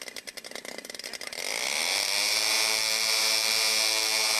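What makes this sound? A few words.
model aircraft engine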